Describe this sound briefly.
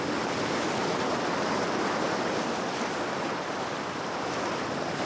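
Baltic Sea surf.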